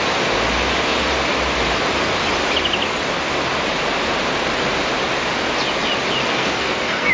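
Water rushing steadily over a low river weir. A few short, high bird chirps come through about a third of the way in and again near the end.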